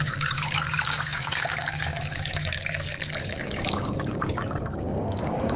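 Vodka poured from a glass bottle into a glass shot glass: a steady splashing pour as the glass fills, thinning to a trickle near the end.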